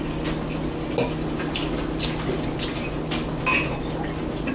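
Metal fork clicking and scraping against a salad bowl: a few short, sharp clinks spread over several seconds, over a steady low hum.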